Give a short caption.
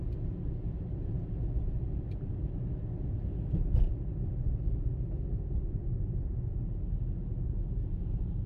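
Steady low rumble of a car driving on a road, engine and tyre noise together, with a few light knocks.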